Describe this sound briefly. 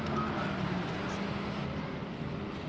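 Steady din of road traffic passing close by, engines humming with no single vehicle standing out.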